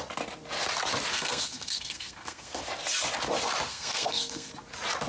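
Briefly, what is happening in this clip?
Paper rustling and swishing as the pages of a spiral-bound sketchbook are turned by hand, in a series of uneven swishes.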